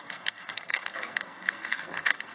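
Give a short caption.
Irregular clicks, knocks, rattling and scuffing of someone handling gear and climbing onto a steel freight hopper car.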